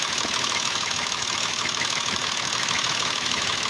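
Massey Ferguson 240 tractor's three-cylinder diesel engine idling steadily.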